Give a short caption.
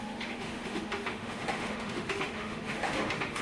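Single-cylinder stationary diesel engine being hand-cranked to start.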